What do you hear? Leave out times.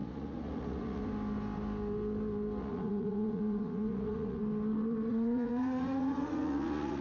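Kawasaki Ninja H2's supercharged inline-four engine running under way, its revs climbing and dropping several times as the rider accelerates and shifts gears.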